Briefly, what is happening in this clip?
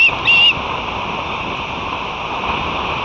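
Osprey calling.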